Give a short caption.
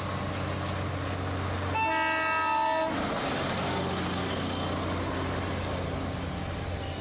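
A Darjeeling Himalayan Railway narrow-gauge diesel locomotive running with a steady low engine drone as it passes close by hauling its coaches.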